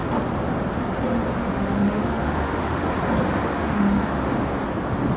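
Steady outdoor traffic and railway noise, with a faint low hum coming and going twice.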